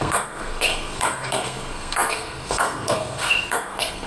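Table tennis ball clicking against the paddles and bouncing on the table during a rally, about two sharp clicks a second, some in quick pairs.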